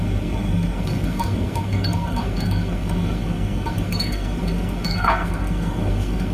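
Small wire whisk beating egg in a small glass cup: faint, irregular clinks of metal against glass, with one louder clink about four and a half seconds in.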